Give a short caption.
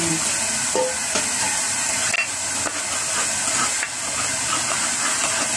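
A silicone spatula stirring caldereta mix powder into hot beef broth in a small pot, with a few light knocks against the pot, over a steady sizzling hiss from the stove.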